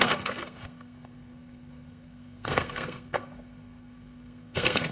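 Three short bursts of rustling or handling noise, about a second in, near the middle and near the end, over a faint steady low hum.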